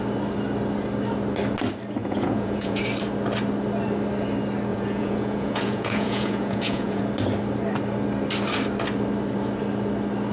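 Spice shakers being shaken over raw chicken breasts in a glass baking dish: several short rattling, hissing bursts of seasoning, with a few sharp clicks of containers handled or set down, the loudest a pair of clicks about one and a half seconds in. A steady low hum runs underneath.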